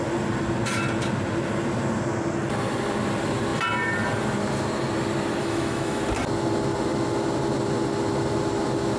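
Steady low fan hum in a kitchen. A short ringing clink comes about four seconds in and a sharp knock about six seconds in.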